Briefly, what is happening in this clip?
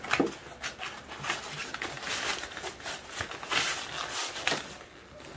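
Padded snowmobile handlebar cover being worked back and forth over the bars by hand: irregular scuffing and rustling with many small clicks.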